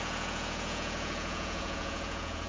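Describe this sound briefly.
Diesel engine of a 2014 Genie Z45/25JRT articulating boom lift idling steadily.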